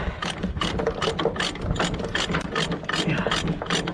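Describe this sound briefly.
Steel tie-down chains clinking and rattling as a chain binder is worked loose and the chains are pulled off the trailer deck: a dense run of rapid metallic clicks and knocks.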